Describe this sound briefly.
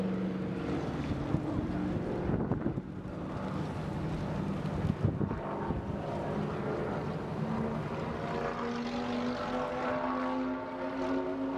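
Stock car engines running at racing speed around a short oval track.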